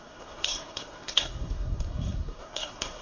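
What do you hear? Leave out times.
Steel spoon clinking sharply several times against the bowl and kadai as pieces of raw mutton liver are scooped and dropped into the pan of fried onions, with a few soft low thumps.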